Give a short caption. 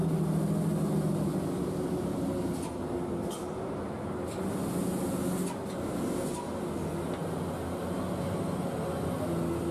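Road traffic on a steep mountain road: several vehicle engines, trucks among them, running with revs rising and falling as they pass and climb, with cars and motorcycles going by and a few short sharp clicks.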